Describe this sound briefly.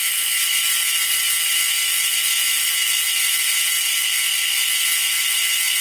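Pillar drill running with a milling cutter cutting metal as the table is swung slowly round, a steady mechanical drone with a faint squeal.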